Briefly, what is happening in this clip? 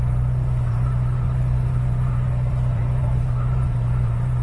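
Saga 27AC motorboat's engine running at a steady speed: a constant low drone that does not change in pitch or level.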